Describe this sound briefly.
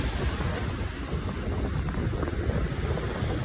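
Wind buffeting the microphone: a loud, gusting rumble with no pauses.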